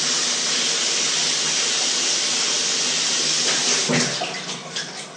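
Kitchen tap turned on suddenly and running steadily as a peeled potato is rinsed under it for about four seconds. Then comes a knock, and the flow trails away with a few small clicks.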